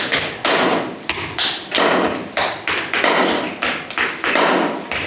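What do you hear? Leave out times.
Tap shoes striking a stage floor in unaccompanied rhythmic tap dancing, mixed with heavier thuds.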